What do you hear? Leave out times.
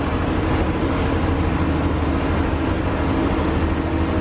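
MSRTC Hirkani bus's diesel engine running under way, heard from inside the driver's cab.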